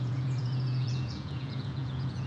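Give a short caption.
A steady low hum, loud and unbroken.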